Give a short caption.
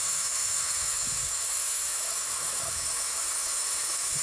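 Personal throat steam inhaler hissing strangely as it jets out mist.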